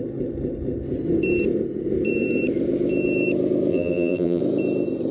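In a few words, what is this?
RC truck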